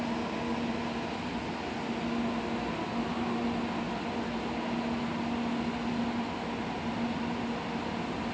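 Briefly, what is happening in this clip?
Early-type N700-series Shinkansen train standing at the platform, giving a steady hum with a low droning tone.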